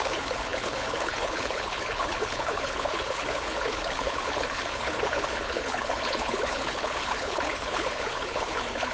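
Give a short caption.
Steady rushing and trickling of a flowing stream, running on evenly without a break.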